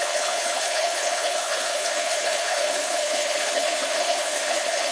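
TIG welding arc burning steadily as a stainless steel V-band is fusion welded to mild steel without filler: an even hiss with a constant mid-pitched tone.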